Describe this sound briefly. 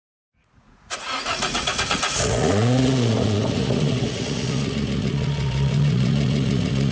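Renault Alpine GTA V6 Turbo's turbocharged V6 through a custom exhaust. First it runs loud under load with its pitch rising and falling.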